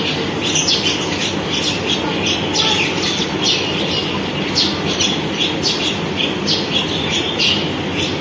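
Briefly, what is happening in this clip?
Small birds chirping: many short, high chirps, irregular and overlapping, over a steady low background noise.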